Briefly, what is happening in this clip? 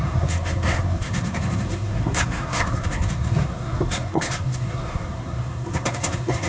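Felt-tip marker drawing and writing on a sheet of paper on a table.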